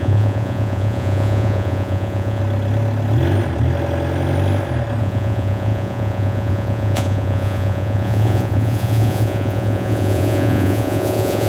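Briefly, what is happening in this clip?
Linde forklift's engine running as the forklift is driven about.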